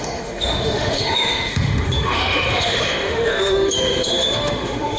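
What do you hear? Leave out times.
Basketball game on a wooden gym floor: the ball bouncing, short high squeaks of sneakers on the hardwood, and background voices of players and spectators, all echoing in the hall.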